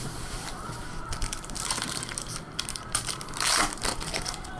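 Foil wrapper of a Bowman baseball card pack crinkling and tearing as it is ripped open by hand, in a series of crackling bursts, the loudest about four seconds in.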